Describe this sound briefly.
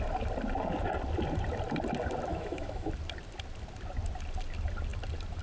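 Muffled underwater water noise picked up by a camera held below the surface: a steady low rumble with gurgling, sloshing movement that swells and fades, and occasional faint clicks.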